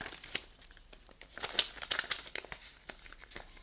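Banknotes rustling and a clear plastic binder sleeve crinkling as a bundle of cash is handled and slid back into it: a string of soft crackles, busiest around the middle.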